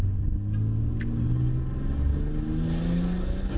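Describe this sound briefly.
Nissan Skyline R33's turbocharged RB25DET straight-six with an aftermarket exhaust and HKS muffler, heard from inside the cabin while driving.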